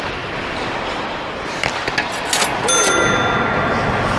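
Ice hockey play in a rink: steady skating and rink noise, a few sharp stick-and-puck clacks about two seconds in, then a metallic clang that rings for about a second.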